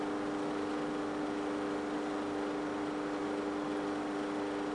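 Room air conditioner running: a steady hum with an even hiss.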